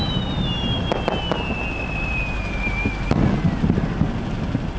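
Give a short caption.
Fireworks display: aerial shells bursting with booms and sharp bangs over a continuous low rumble.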